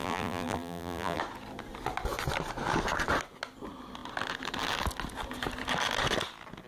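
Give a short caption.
Packaging crinkling and rustling, with scattered sharp clicks and taps, as a small SSD is worked out of its box.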